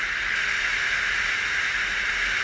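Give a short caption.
Steady rushing wind noise over a helmet-mounted camera on a 600 cc motorcycle cruising at road speed. The engine is a faint hum underneath, drifting slowly in pitch.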